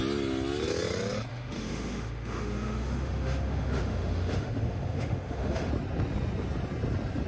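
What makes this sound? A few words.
dirt bike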